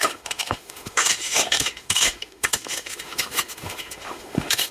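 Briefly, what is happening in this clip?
Irregular clinks and knocks of metal camp cookware and utensils being handled, in quick clusters with short pauses between them.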